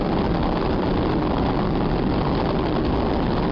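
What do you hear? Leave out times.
MBTA Red Line subway train running through a tunnel, heard from inside the car: a loud, steady running noise.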